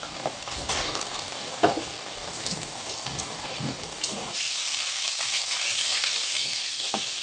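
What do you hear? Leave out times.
Chebureki pastries frying in hot oil in a pan: a steady sizzle and crackle with a few sharp clicks.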